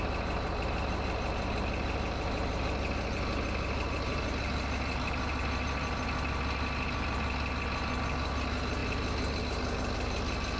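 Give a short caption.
CAT D11 bulldozer's diesel engine idling steadily, with a steady high tone over it, while it drives the air-conditioning compressor during refrigerant charging.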